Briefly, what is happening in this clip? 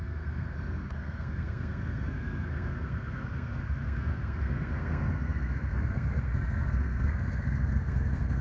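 Car engines running at low speed as a line of cars rolls past one after another.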